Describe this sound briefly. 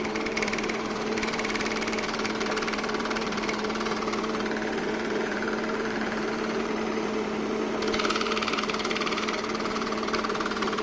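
8mm film projector running: a steady motor hum with two held tones under a fast, even mechanical rattle from the film transport.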